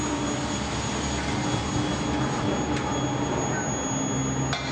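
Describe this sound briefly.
A 300 kW medium-frequency induction heating furnace running.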